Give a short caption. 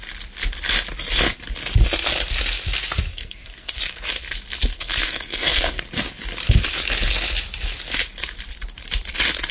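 Foil trading-card pack wrappers crinkling throughout as the packs are torn open and crumpled, with occasional sharp taps.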